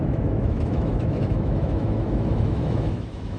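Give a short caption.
Motor vehicle running: a steady engine hum with road noise.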